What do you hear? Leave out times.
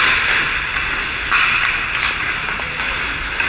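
Ice hockey skates scraping and carving on the ice, with a few sharp clacks of sticks and puck.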